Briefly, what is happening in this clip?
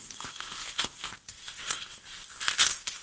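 Plastic bubble wrap crinkling and crackling in irregular bursts as it is handled and pulled open with a small cutter.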